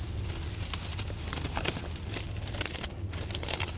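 Dry leaf litter and grass rustling and crackling as they are brushed aside by hand, in short irregular crackles.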